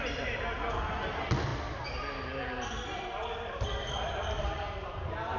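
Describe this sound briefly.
Rubber dodgeballs repeatedly smacking and bouncing on a wooden gym floor and against players, many irregular impacts, mixed with players calling and shouting to each other, echoing in a large gym.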